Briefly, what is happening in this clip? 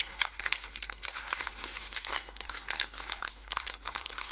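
Plastic chocolate-bar wrappers crinkling and tearing as fingers peel them open: a dense, continuous crackle with frequent sharper snaps.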